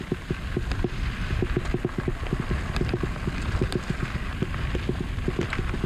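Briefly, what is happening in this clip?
Mountain bike rolling down a dirt singletrack: irregular knocks and rattles from the bike over bumps.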